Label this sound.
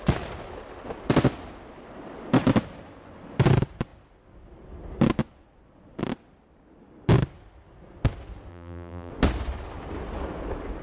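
fireworks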